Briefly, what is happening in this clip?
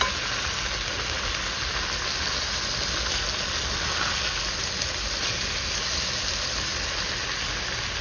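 Boneless tilapia frying in butter in a pan: a steady sizzle.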